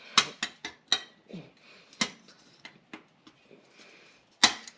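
Sharp metal clinks and taps as a VW Beetle's oil strainer cover plate and gaskets are pushed up onto the engine's sump studs: a handful of short clicks, the loudest about a third of a second in and near the end.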